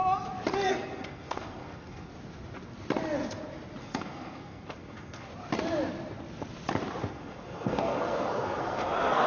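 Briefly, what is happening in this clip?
Two tennis rallies on a grass court: a series of sharp racket-on-ball strikes, many with a short grunt from the hitting player.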